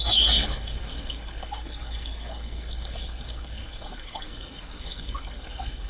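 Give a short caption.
Grey wagtail calls.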